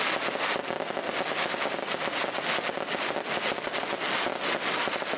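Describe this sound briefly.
Daylight aerial fireworks: a dense, unbroken barrage of many small firecracker bangs merging into one even, loud crackle.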